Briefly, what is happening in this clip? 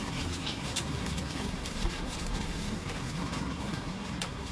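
Heavy machine engine running, a steady low rumble with scattered light clicks and knocks.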